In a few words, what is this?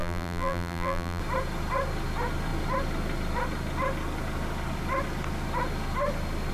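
animal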